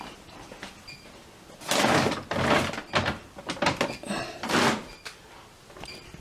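A door being moved: several loud knocks and rubbing sounds over about three seconds. A faint, high chirp repeats about twice a second before and after them.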